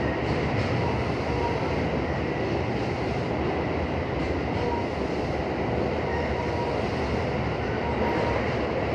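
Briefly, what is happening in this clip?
Steady running noise of a JR West 221 series electric train heard from inside the car: wheels rumbling on the rails, with a faint steady high tone over it, at a speed restricted for a typhoon.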